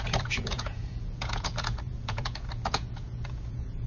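Typing on a computer keyboard in quick runs of keystrokes, thinning out to a few single clicks near the end.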